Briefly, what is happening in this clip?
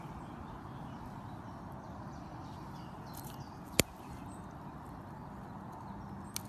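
Steady outdoor background noise with handling sounds as a fish is unhooked with forceps.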